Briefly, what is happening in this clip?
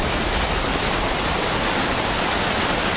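Mountain stream in spate, its muddy floodwater rushing loudly and steadily over a rocky bed.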